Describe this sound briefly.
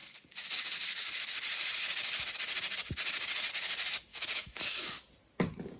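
Salt being dispensed over raw fish pieces.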